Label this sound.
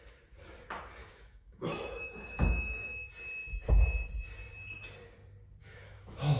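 breathing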